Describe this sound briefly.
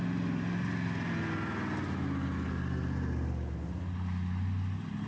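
Four-wheel-drive vehicle's engine revving hard.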